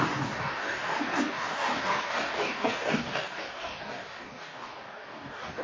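BNSF train cars rolling past, a steady rumble and clatter of wheels on the rails that eases a little around four to five seconds in, heard through a home security camera's microphone.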